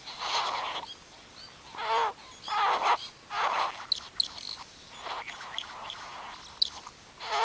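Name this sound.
bowerbird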